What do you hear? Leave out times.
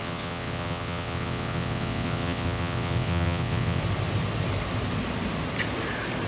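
Steady chorus of insects trilling, one continuous high-pitched drone with no break.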